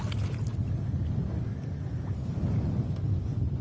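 A hooked pike splashing at the water's surface right at the start, then a steady low rumble for the rest of the time.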